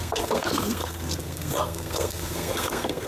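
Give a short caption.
Close-up eating sounds: chewing and biting into braised spicy chicken, with chopsticks and a ladle clicking and scraping on bowls and a metal cauldron lid. A low steady hum runs underneath.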